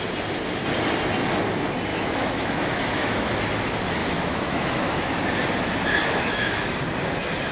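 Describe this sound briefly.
Boeing 777F freighter's GE90 jet engines on a landing approach and rollout.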